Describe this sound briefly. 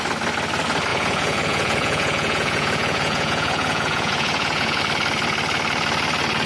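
John Deere GearPro tractor's diesel engine idling steadily, turning a belt-driven air compressor fitted to fill an air-horn tank.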